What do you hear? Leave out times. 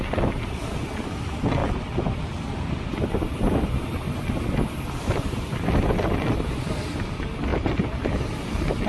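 Wind buffeting the microphone on a moving boat.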